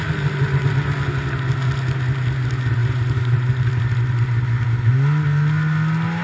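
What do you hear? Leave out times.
Snowmobile engine under the rider, running at a steady pitch.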